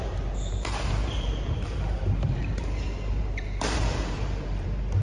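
Badminton rally: rackets striking the shuttlecock with sharp cracks, the loudest about a second in and near four seconds, with lighter hits between, and players' feet thudding on the court in a reverberant hall.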